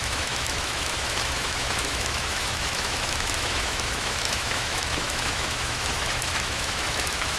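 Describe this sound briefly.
Steady rain falling: an even hiss with scattered drop ticks, holding at one level throughout.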